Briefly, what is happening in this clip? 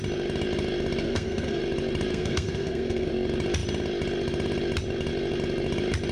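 Chainsaw running at steady full throttle, cutting into the base of a large oak trunk.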